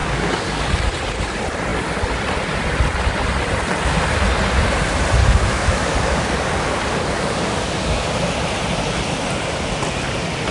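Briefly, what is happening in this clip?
Mountain stream rushing steadily over rocks and a small cascade, with an uneven low rumble of wind on the microphone.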